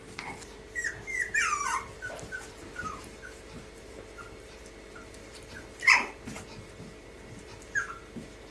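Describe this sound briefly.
Yorkshire terrier puppies squeaking and whimpering as they play.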